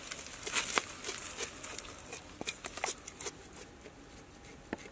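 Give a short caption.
Knife blade scraping the scales off a snake's skin over a metal wok.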